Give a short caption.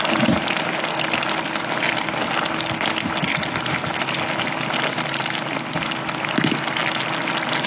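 A pot of soup bubbling on the stove while it is stirred with a spatula.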